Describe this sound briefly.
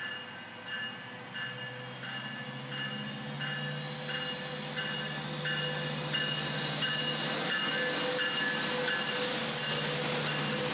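Metrolink F125 diesel-electric locomotive departing.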